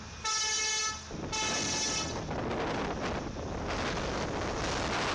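A horn sounds two blasts of a little under a second each, close together, near the start. After them comes a loud, steady rush of wind noise on the microphone.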